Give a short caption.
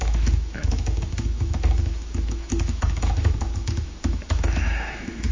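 Typing on a computer keyboard: a quick, uneven run of key clicks.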